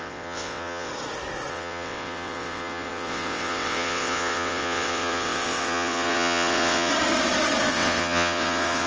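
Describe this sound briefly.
Turbine-powered large-scale RC Mil Mi-24 helicopter in flight: a steady high turbine whine over the main-rotor and engine sound.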